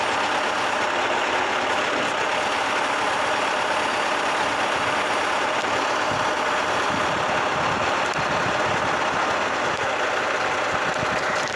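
Truck engine idling steadily, from the truck-mounted crane used to lift the transformer. A few low bumps come near the end.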